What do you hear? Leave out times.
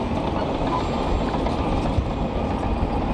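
Shantui crawler bulldozer working hard: its diesel engine runs steadily under load with a continuous clatter of steel tracks as it pushes rock and gravel.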